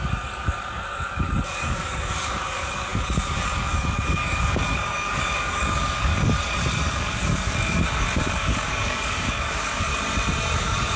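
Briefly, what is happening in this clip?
Turbine-powered RC scale model helicopter (Airbus EC135) in flight: a steady, high turbine whine of several tones that slowly bend up and down, over the rotor's rumble.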